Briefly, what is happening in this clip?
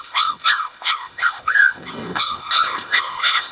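Lemon beagle puppies yipping while they play-wrestle.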